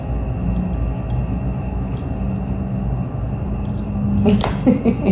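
A few faint, light metallic tinkles, scattered singly, from a small dog's collar tags jingling as it moves, over a steady low room hum; a soft laugh starts near the end.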